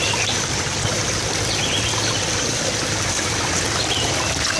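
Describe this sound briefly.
Small woodland creek trickling over rocks, a steady running-water sound.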